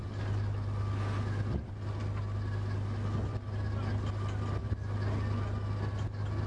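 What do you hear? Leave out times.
A boat's engine drones steadily in the wheelhouse while it runs through choppy sea. Several brief knocks and splashes come as waves and spray strike the hull and windscreen.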